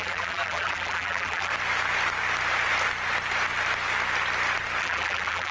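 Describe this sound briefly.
A large audience applauding steadily and densely, with many hands clapping at once and no let-up.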